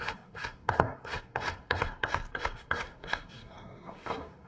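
Chef's knife dicing homemade bacon on a bamboo cutting board: quick knocks of the blade on the wood, about six or seven a second, for the first three and a half seconds, then a few softer knocks.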